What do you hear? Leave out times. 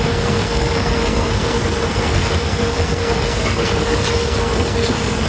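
Steady, rasping workshop machine noise with a constant hum, loud.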